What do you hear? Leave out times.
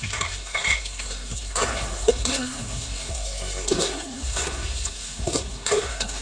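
Sliced onions sizzling in hot oil with whole spices, freshly added to a metal pot. A steel spoon stirs them, scraping and clinking against the pot.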